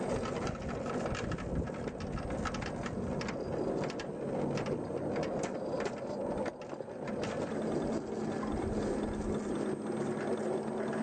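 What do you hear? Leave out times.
5-inch gauge ride-on model Whitcomb locomotive running along its track and pushing through snow. A steady drive hum runs under loud rough running noise and many small clicks and knocks.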